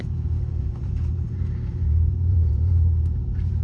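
A steady low rumble with a hum under it, growing a little louder about halfway through, and a faint tick near the start.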